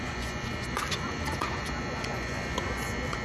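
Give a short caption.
Pickleball rally.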